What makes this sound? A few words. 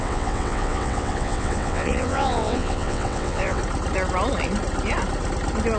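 tractor engine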